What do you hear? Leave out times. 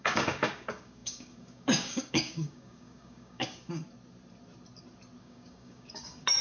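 Dishes and cutlery handled at a meal: a few short knocks and clinks of a fork and a glass bowl against the plate and table.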